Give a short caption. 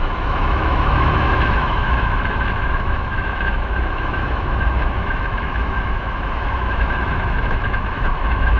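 Motorcycle engine running while riding in city traffic, with wind and road noise.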